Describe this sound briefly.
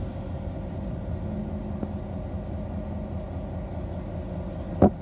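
Diesel locomotive idling with a steady low rumble.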